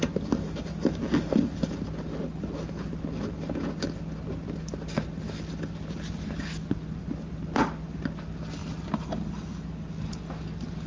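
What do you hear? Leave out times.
Handling noise as paracord, carabiners and a boot are worked by hand: scattered small clicks, knocks and rubbing.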